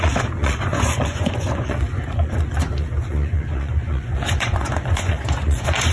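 Thin paper pages of a softcover picture book rustling and crinkling as they are handled and turned, in two spells: around the start and again over the last couple of seconds. A steady low hum runs underneath.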